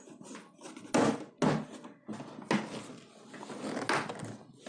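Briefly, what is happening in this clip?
Plastic casing of a Pureit Marvella RO water purifier being handled and pressed shut: four sharp plastic knocks.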